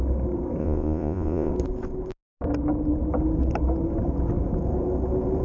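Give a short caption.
A mountain bike rolling along an asphalt cycle path: wind rumbles on the microphone over a steady hum from the tyres, which slowly sinks in pitch.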